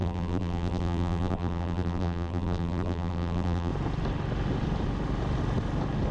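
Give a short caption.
Royal Enfield Classic's single-cylinder engine and exhaust running steadily at highway cruising speed, heard from the handlebars with wind rush over the microphone.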